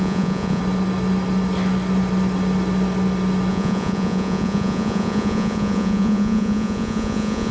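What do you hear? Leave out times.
CRJ-200 engine noise heard from inside the cabin while taxiing. Its rear-mounted GE CF34 turbofans make a steady low drone with a faint high whine.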